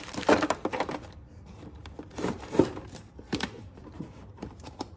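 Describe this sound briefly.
Plastic snack packets and sachets crinkling and rustling as they are handled and dropped into a plastic drawer organiser, with light plastic clicks.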